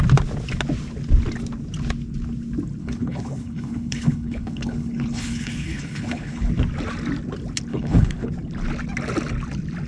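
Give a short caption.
Small waves lapping and knocking against the hull of a Phoenix bass boat.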